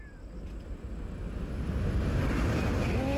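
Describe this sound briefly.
N700-series Shinkansen bullet train passing at speed close by.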